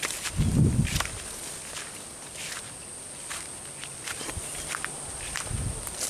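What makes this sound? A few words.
footsteps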